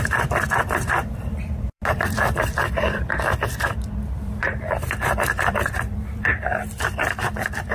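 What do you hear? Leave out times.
Stone roller on a flat grinding stone (sil-batta). First a series of sharp stone-on-stone knocks as the roller is struck down to crush hard dried fish, garlic and chillies.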